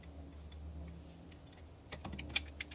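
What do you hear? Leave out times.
Light metallic clicks and clinks of gears and parts being handled in the open mid-PTO gear housing of a John Deere 3033 tractor.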